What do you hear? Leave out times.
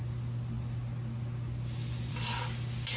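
Cooked ground beef being scraped from a skillet into a Dutch oven.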